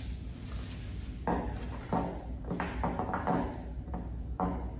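Small hard plastic drone accessories clacking as they are handled and set down on a table: a short rustle of plastic wrap at the start, then about six sharp knocks over the last few seconds.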